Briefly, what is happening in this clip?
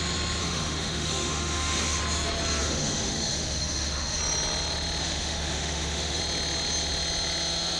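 Align T-Rex 550 electric RC helicopter flying fast passes, a steady high whine from its motor and rotor blades, the pitch dipping and recovering a few times as it goes.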